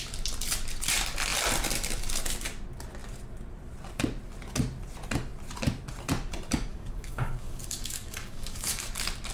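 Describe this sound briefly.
Foil wrappers of 2014 Panini Contenders football card packs crinkling and tearing as the packs are ripped open, with short clicks and rustles from cards being handled, in several bursts of louder crinkling.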